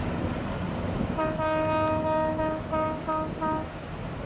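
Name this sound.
boat horn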